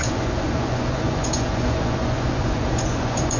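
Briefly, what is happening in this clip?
A few scattered, faint computer clicks, most likely from a mouse, over a steady low hum.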